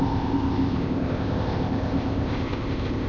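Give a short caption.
Sport motorcycle engine running at highway speed, a steady drone over wind and road rush.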